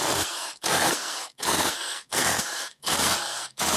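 Cordless power tool spinning out the main bearing cap bolts of a 2.0 TSI engine block in about six short bursts, roughly one every 0.7 seconds.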